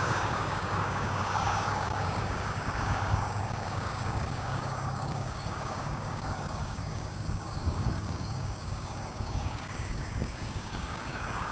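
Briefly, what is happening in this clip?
Outdoor night background.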